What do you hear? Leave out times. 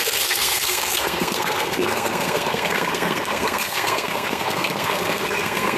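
Running water trickling and splashing steadily.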